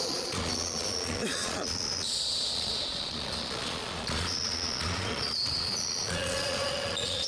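Basketball game on a hardwood gym floor: the ball bouncing as it is dribbled, sneakers squeaking in short high squeals, and players calling out, echoing in the large hall.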